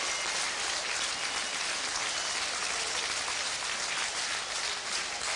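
Football stadium crowd cheering and clapping steadily, celebrating a goal.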